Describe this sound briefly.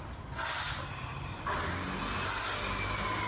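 Steady low motor rumble.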